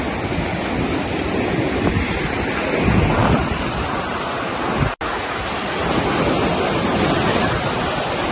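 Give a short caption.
Surf breaking on a rocky shore with wind buffeting the microphone, a steady rushing noise.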